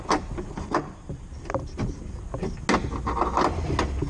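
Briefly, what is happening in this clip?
Ratchet wrench with a 10mm socket clicking as it works a fastener inside a car door, amid irregular metallic clanks and taps of tools against the door's sheet metal.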